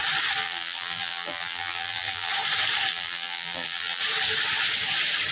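Thick chilli sauce sizzling in a nonstick frying pan as fried potato fingers are stirred through it with a silicone spatula, a steady hiss with a few soft knocks.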